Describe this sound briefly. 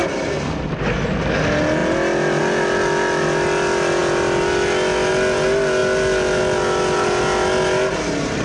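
Super stock race truck's engine heard from inside the cab, running hard at high revs.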